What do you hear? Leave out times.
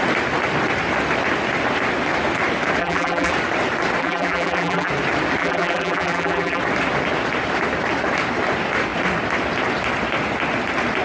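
Large arena audience applauding: dense, steady clapping from many hands.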